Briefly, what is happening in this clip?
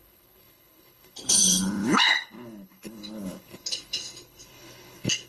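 Chihuahua barking.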